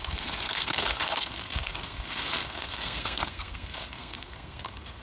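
Dry leaf litter rustling and crackling under hands digging mushrooms out of the forest floor, in irregular crackles that thin out over the last couple of seconds.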